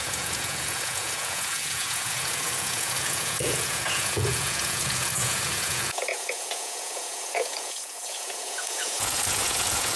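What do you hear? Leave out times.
Onions, tomatoes and curry leaves frying in oil in a steel pan, sizzling steadily while stirred with a wooden spoon.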